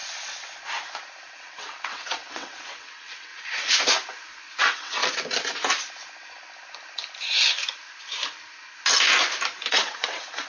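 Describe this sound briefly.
Cardstock album pages and loose card pieces being handled: a series of short paper slides and rustles.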